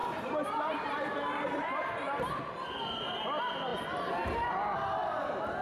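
Several voices shouting and talking over one another in a large, echoing sports hall, as coaches and spectators call out during a wrestling bout. About two and a half seconds in, a steady high tone sounds for just over a second.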